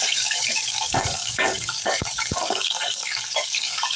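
Mutton pieces sizzling loudly in hot oil as they begin to sear, with crackles from the fat and the spoon knocking and scraping against the aluminium pot as they are stirred.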